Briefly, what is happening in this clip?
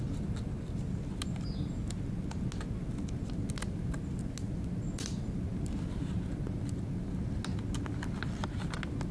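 Kraft-paper coffee bag crinkling and rustling as it is handled and opened, with scattered light clicks.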